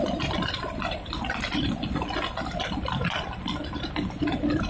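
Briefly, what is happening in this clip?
Choppy water lapping and splashing below the railing, with many irregular small splashes.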